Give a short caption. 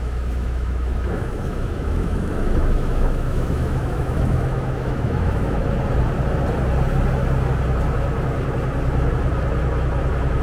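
Engine of a Saen Saep canal express boat running under way: a loud, steady low drone whose note shifts a little now and then.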